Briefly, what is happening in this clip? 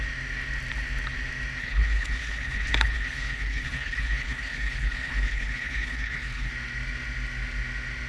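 Snowmobile engine running under way, with a steady high whine and a low rumble of wind on the microphone.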